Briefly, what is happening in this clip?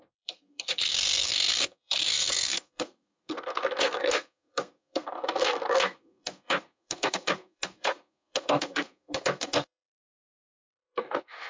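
Small magnetic balls clicking sharply as they snap together and are pressed into place, in quick irregular runs with pauses.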